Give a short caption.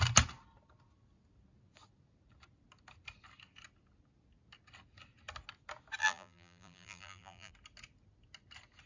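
Hard plastic parts of a vintage Kenner M.A.S.K. Jackhammer toy vehicle being worked by hand: irregular sharp clicks and snaps as its door, roof panel and catches open and close, with soft handling rustle in between.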